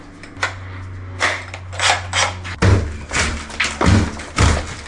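A low steady hum, then three heavy thuds: the first about halfway in, two more close together near the end.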